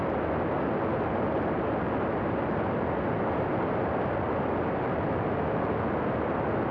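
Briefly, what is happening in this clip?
Steady loud noise of the TrueLite Part 103 ultralight aircraft running.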